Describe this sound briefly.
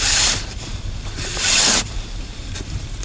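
Axial Capra RC rock crawler climbing a steep bank of loose stones: a long run of short crunches and scrapes as its tyres grip and slip on gravel and rock, with the whir of its electric motor and gears, over a steady low rumble.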